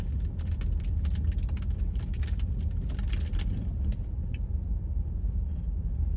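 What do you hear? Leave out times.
Car cabin sound while driving on a snow-covered road: a steady low rumble of engine and tyres.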